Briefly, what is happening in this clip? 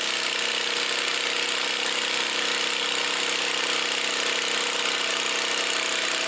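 Garden tractor engine running steadily under load while pulling a weight-transfer sled, its note holding even throughout.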